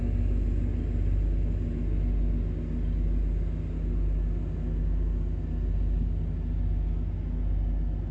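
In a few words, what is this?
road roller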